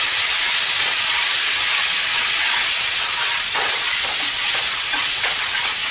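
Red wine sizzling in a hot frying pan as it deglazes, with a nylon spatula scraping and stirring the pan bottom a few times. The steady hiss eases off a little.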